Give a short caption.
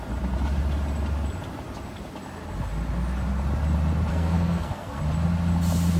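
Heavy diesel engine of earthmoving machinery running under load.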